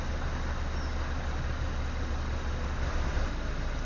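A narrowboat's diesel engine running, a steady low rumble with a hiss above it that eases slightly about three and a half seconds in.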